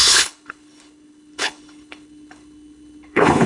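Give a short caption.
Makita 18V LXT cordless impact driver spinning freely in two short trigger pulls.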